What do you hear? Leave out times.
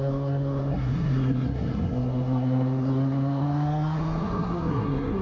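Kawasaki ZX-10R inline-four engine through an Akrapovic full exhaust, heard from onboard while riding. The engine note falls and climbs several times as the throttle is closed and opened through corners, with a few sudden pitch drops.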